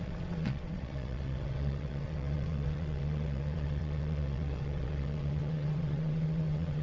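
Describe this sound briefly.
A 2004 Jeep Wrangler Rubicon's 4.0-litre straight-six engine pulling steadily in four-low on a climb, heard from inside the cab.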